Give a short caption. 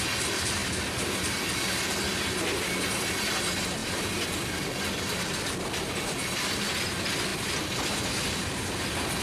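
Freight train of ethanol tank cars rolling past: a steady noise of steel wheels on the rails, with wheels clicking over rail joints now and then.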